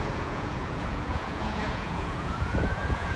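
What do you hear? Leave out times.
Road noise heard from inside a moving car, a steady low rumble.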